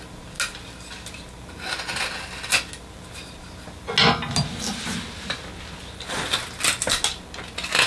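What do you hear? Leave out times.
Carving knife shaving a piece of cottonwood bark.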